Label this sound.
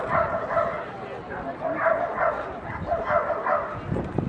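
dog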